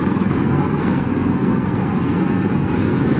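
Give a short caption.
A CH-53E Super Stallion heavy-lift helicopter's rotors and turbines running, a loud, steady throbbing roar as it flies low, lands in its own rotor-wash dust and sits with rotors turning.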